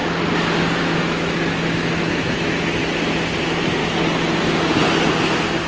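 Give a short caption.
Small waves washing in and out over a sandy beach.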